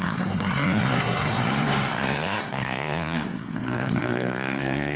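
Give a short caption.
Motocross bike engine running hard as the rider rides over rough ground, its revs rising and falling over and over.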